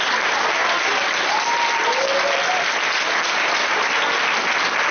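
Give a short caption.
Audience clapping steadily, with a few brief calls heard over it.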